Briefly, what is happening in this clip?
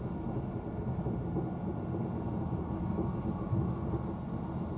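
Steady low rumble inside the carriage of a Virgin Trains Class 390 Pendolino electric train running at speed: wheels on the rails and running noise.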